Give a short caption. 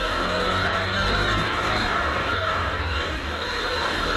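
Kart engine, heard from on board, running as the kart laps a wet track, its pitch rising and falling several times as the driver comes off and back on the throttle through the corners. A steady hiss lies over it throughout.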